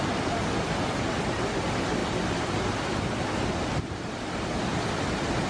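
Large waterfall heard close up at the base of the falls: a loud, steady rush of heavy falling water crashing into its pool.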